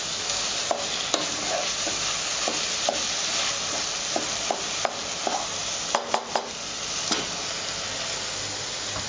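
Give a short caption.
Minced meat (keema) sizzling in a pan over high heat as it is dry-fried until no moisture is left, with a spatula repeatedly scraping and clinking against the pan as it is stirred.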